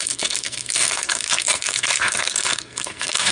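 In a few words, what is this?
foil wrapper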